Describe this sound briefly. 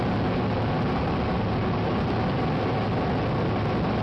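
Steady jet-engine and airflow noise inside an airliner cabin as the plane climbs after takeoff, an even rush with a few faint steady hum tones under it.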